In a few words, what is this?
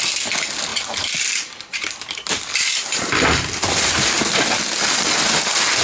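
plastic film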